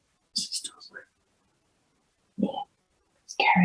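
A man's voice speaking very softly, close to a whisper, in three short fragments with quiet gaps between them.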